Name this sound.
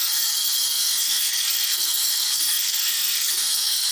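brushless motor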